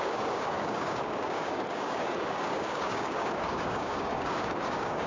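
Strong wind buffeting the microphone: a loud, steady rushing noise with a fluttering low rumble.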